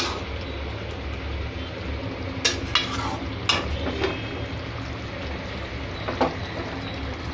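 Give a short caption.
Flat metal spatula stirring and scraping a thick curry in a steel kadai, with several sharp knocks against the pot, over the steady sizzle of the gravy simmering on low heat as it thickens.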